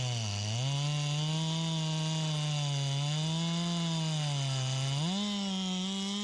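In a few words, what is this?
chainsaw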